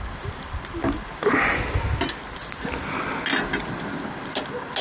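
A cooking utensil knocking and scraping against a wok as greens are stirred, with a few sharp clicks scattered through.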